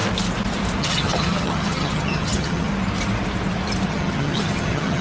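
Scattered faint water drips over a steady low hum, just after a tub has been topped up with water.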